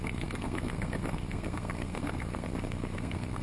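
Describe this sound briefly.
Underwater sound as picked up by a GoPro in its waterproof housing: a steady low rumble with a fast, even ticking and a few scattered faint clicks.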